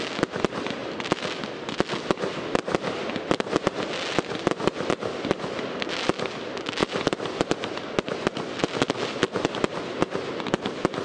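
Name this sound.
fireworks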